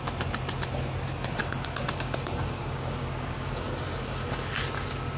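Fingertips tapping and scratching on a concrete path: a quick run of light clicks, thickest about one and a half to two and a half seconds in, with one louder tap near the end, over a steady low hum.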